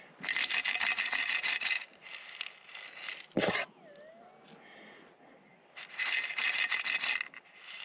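A digging pick scraping and raking through gravel and rocky bedrock in several strokes of a second or so each, with a sharp knock about three and a half seconds in.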